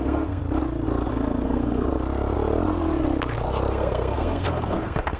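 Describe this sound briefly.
Honda CB500X's parallel-twin engine running steadily at low speed up a rutted dirt trail.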